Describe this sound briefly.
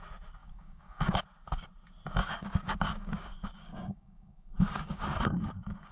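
Hand-held camera being handled and moved about: irregular scraping and rubbing with sharp knocks, over a low rumble.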